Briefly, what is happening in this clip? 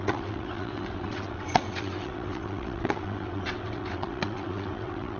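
Tennis balls struck by racquets in a baseline rally.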